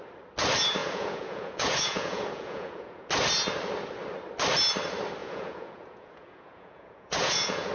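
Five single, aimed shots from a SIG Sauer P716 AR-10-pattern pistol chambered in 7.62×51 / .308, fitted with a Krinkov-style muzzle device. The shots come at uneven gaps of one to three seconds, and each sharp crack is followed by a long ringing decay.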